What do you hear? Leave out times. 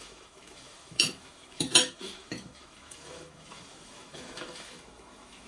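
Light clicks and clinks of tableware on a glass-topped table while food is picked apart by hand on a plate.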